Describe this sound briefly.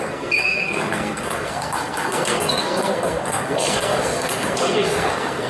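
Table tennis rallies: a celluloid-style ball clicking off the players' bats and bouncing on a Stiga table, in quick irregular knocks, with a few short high squeaks in between. People talk in the background throughout.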